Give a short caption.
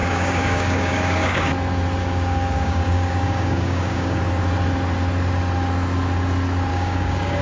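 Steady engine-like rumble from RC construction models.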